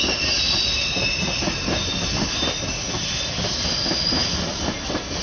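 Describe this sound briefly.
Passenger train coaches rolling slowly past the platform, steel wheels squealing in thin high tones over a steady clatter on the rails.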